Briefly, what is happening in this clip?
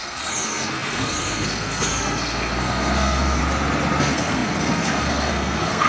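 Container truck with its loaded trailer moving slowly.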